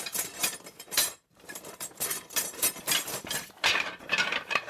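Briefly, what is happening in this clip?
Rummaging through a croquet bag: rustling and handling noises with irregular knocks and clicks of the gear inside.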